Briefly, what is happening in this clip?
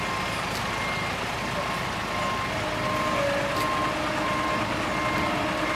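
Heavy machinery engine running steadily.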